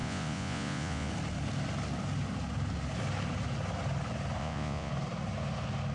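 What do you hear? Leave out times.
A B-29 Superfortress's four Wright R-3350 radial engines running with propellers turning as the bomber taxis past and away down the runway.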